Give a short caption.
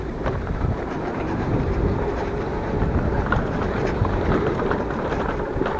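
Electric bike riding over a rough dirt lane: a low rumble of tyres and frame with scattered small rattles and clicks, under a faint steady whine from the bike's electric motor.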